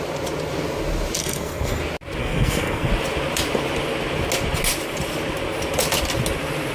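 Scattered sharp clicks and knocks of hard plastic and metal as a laptop's opened chassis and its parts are handled during disassembly, about seven in all, over a steady hiss. The sound cuts out briefly a little over one and a half seconds in.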